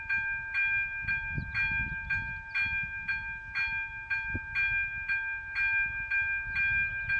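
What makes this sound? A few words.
crossing bell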